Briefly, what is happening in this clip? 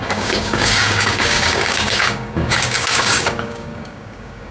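Sheets of paper rustling as manuscript pages are handled and turned, in several bursts.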